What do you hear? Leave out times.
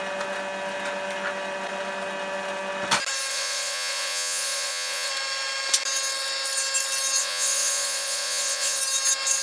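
Combination jointer-planer running with a steady motor and cutterhead whine while old pallet boards are pushed across the jointer. Each pass adds a hiss of wood being cut.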